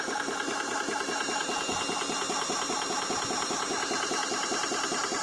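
Portable PCP mini air compressor running steadily, its small piston pump making a fast, even rhythm of strokes.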